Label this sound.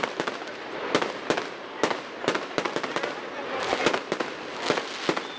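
fireworks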